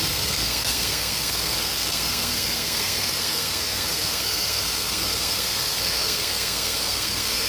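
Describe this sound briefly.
Valve seat boring machine working on a cylinder head's valve seat.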